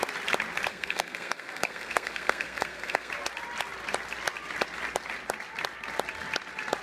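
Audience applauding: many hands clapping steadily, with sharp individual claps close by standing out.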